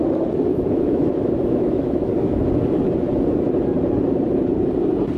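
Humming bow (guangan) of a large Balinese kite droning steadily in strong wind, a low buzzing hum; the tone shifts slightly near the end.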